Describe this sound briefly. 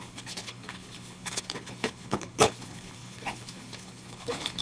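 Hands handling and fitting together the plastic housing and cable reel of a ClineFinder temperature probe.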